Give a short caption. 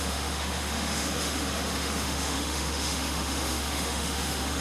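Tractor driving a four-row cotton stalk shredder, running steadily as the shredder chops cotton stalks: an even, unbroken low engine hum with a haze of chopping noise and scattered faint ticks of flying debris.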